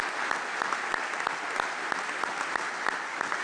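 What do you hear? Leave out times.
Audience applauding.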